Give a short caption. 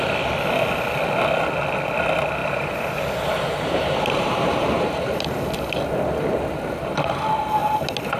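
Road bike riding along a paved path, heard through a handlebar-mounted camera: steady tyre and wind noise with sharp knocks and rattles as the bike goes over bumps.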